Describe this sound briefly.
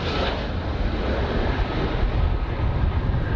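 Boeing 757 jetliner on landing approach: its jet engines whine in two high steady tones over a constant low rumble.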